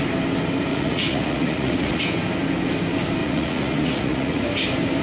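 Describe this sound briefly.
A silicone spatula scraping and tapping a frying pan and plate as stir-fried minced beef and bean sprouts are pushed out onto the plate. The spatula makes a dozen or so short clicks over a steady low hum.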